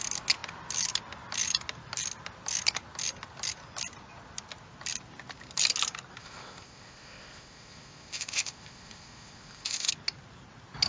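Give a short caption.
Ratchet wrench clicking in quick runs as the fuel rail bolts are run back in, with scattered sharp clicks of tools and metal parts.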